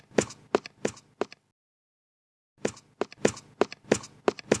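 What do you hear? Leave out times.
Footsteps.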